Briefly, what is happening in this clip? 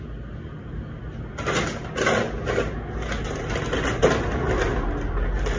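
Objects being handled: a single knock.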